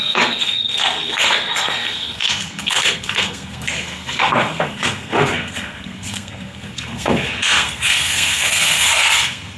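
Irregular slaps and clicks as handfuls of wet plaster of Paris are pressed and smeared onto the wire mesh of a metal false-ceiling frame.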